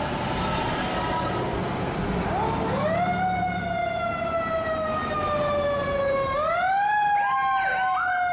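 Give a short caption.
Seagrave tower ladder fire truck responding with sirens.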